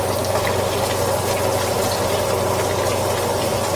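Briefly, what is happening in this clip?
Meatballs and sliced onion sizzling steadily in hot oil in a frying pan, with a wooden spatula stirring through them.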